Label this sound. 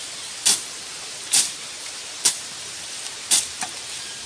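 hand tool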